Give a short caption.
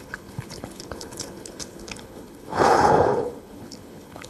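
Close-miked eating of spicy instant noodle soup.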